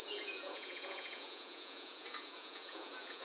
Soundscapes > Nature
Cicadas - Cigales - South of France 2
Cicadas recorded in South of France, near Montpellier